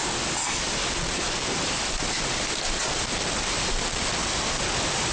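Steady hiss of room noise with a few faint, short rustles, and a louder brief rustle near the end.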